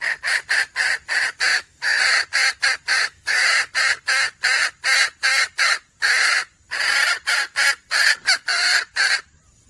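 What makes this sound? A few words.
junglefowl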